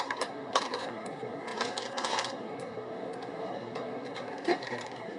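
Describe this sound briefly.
Coins and small items clattering on a shop counter.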